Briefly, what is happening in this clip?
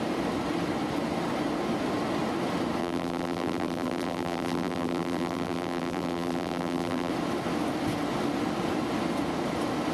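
Steady flight-deck noise of a Boeing 737 in flight: an even rush of airflow and engine noise that holds at one level throughout.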